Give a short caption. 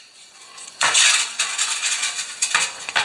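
Metal tools and a carburetor clinking and rattling against a steel parts pan as wrenches are picked up and set down and the carburetor is handled, in about four bursts of clatter.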